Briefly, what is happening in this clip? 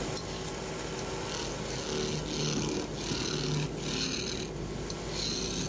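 Hand chisel cutting a spinning wooden blank on a belt-driven wood lathe: a rough, continuous scraping rasp in uneven strokes, over a steady hum from the lathe's drive.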